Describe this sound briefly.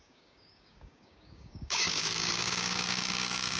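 Milwaukee cordless impact driver driving a T25 Torx wood screw through a stainless roof hook into a timber rafter.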